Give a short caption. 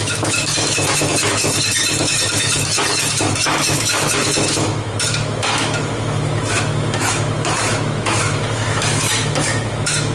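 Metal spatulas chopping fast on a frozen steel ice-cream plate, a dense rattle of clicks.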